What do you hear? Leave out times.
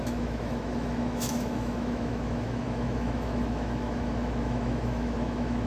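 Steady hiss of rain with a constant low hum running underneath it.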